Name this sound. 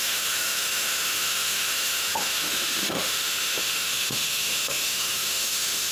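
frying steak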